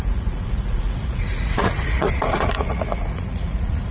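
Wind rumbling on the microphone, broken about one and a half seconds in by a quick, irregular run of sharp clicks and knocks lasting about a second.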